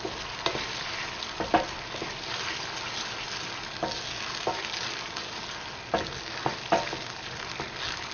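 Ketchup, garlic and capsicum sauce sizzling in a stainless steel frying pan over a flame turned up high, with a steady frying hiss. A spoon stirring it scrapes and knocks sharply against the pan about seven times.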